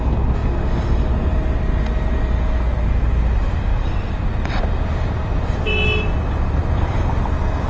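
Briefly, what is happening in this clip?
Steady road traffic noise with a low rumble, as from wind and passing vehicles on a highway.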